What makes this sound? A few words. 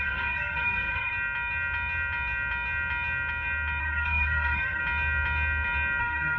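train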